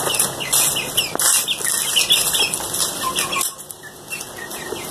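Eight-week-old Black Australorp chicks cheeping and clucking as they feed: a busy run of short, high, falling peeps that thins out about two-thirds of the way through, leaving a few lower calls. A single sharp tap sounds about a second in.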